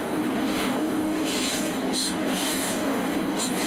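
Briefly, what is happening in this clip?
A moving freight train heard from on board an open railcar.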